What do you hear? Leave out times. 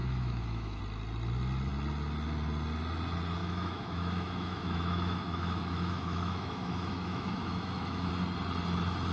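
Kubota M6040SU tractor's diesel engine running under load as it drives a rotavator through wet mud.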